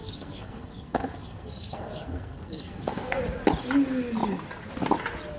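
Pigeons cooing in low, falling notes, with a few sharp tennis-ball strikes; the loudest strike comes about three and a half seconds in.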